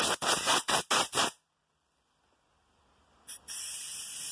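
Compressed-air blow gun blowing air over a clogged sanding disc on an angle grinder to clean it. It gives about five quick blasts in the first second and a half, then after a pause a short puff and a steady hiss of about a second that cuts off suddenly.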